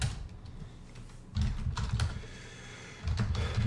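Computer keyboard typing in three short bursts of keystrokes, with pauses of about a second between them.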